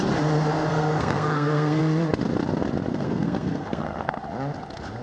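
Ford Escort WRC rally car's turbocharged four-cylinder engine held at high, steady revs. About two seconds in, the revs cut off sharply with a crack. Near the end the revs climb again.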